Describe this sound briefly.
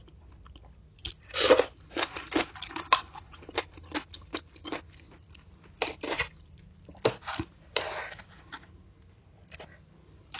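Close-miked eating: chewing and crunching of food, many short wet clicks in quick, uneven succession, with a few louder, longer noisy bursts spread through.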